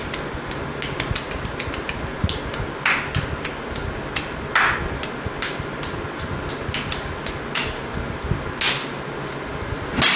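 Irregular sharp clicks and taps, with four louder cracks that ring on briefly; the last, near the end, is the loudest.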